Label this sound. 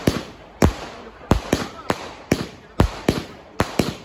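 fireworks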